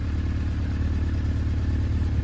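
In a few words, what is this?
motorcycle engine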